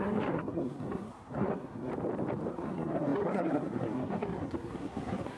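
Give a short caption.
Wind buffeting the microphone in gusts.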